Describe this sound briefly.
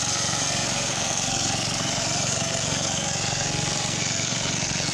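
Hand tractor's small engine running steadily.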